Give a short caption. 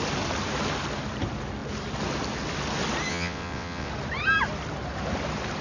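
Steady wash of wind and lapping lake water over a low steady hum.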